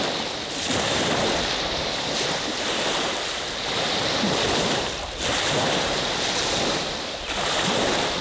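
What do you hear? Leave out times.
Small lake waves rolling in and washing onto the beach on Lake Huron's Saginaw Bay.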